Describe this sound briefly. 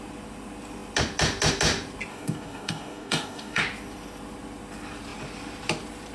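Sharp, irregular clicks and knocks.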